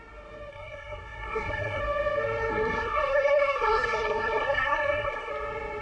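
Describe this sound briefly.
Ambulance two-tone siren alternating back and forth between two pitches.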